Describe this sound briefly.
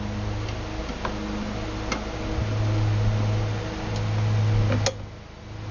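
A lawn mower engine running steadily, a low drone that swells and fades slowly as the mower moves about. The drone drops out briefly with a click a few times.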